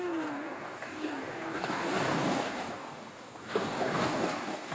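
Small sea waves washing onto a beach, a steady rushing surf that swells about two seconds in and again near the end.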